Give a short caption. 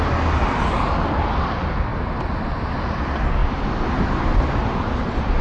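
City street ambience dominated by steady road traffic noise.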